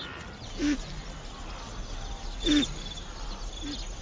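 Night-time wild ambience: insects chirping in short high trills, with three short low hooting calls from an animal, the loudest nearly three seconds in.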